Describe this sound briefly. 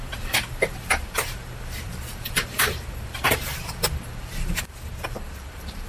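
Wyoming tiger chert knife point being pressure-flaked with a hand-held pressure flaker: irregular sharp clicks as small flakes snap off the edge.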